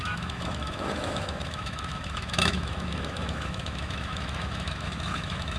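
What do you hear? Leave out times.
Motorcycle engines running at low speed in a large pack, including the rider's own 2015 Triumph Bonneville T100 air-cooled parallel twin.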